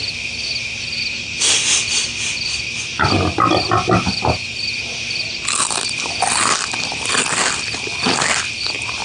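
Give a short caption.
Crickets chirping steadily, with clusters of sharp crisp crunches from crunchy bites of a breadcrumb-coated fried corn dog.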